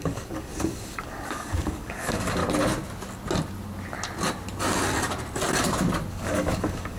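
Cardboard box being cut, with irregular scraping strokes and short knocks, louder about halfway through.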